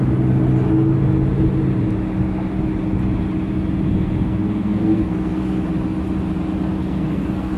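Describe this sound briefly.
Steady hum of the motor coach's hydraulic lift gate running as the platform lowers all the way to the ground.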